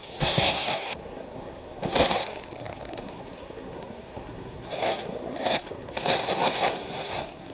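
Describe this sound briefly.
Thin plastic bag rustling and crinkling in several loud bursts as a cat shifts about inside it.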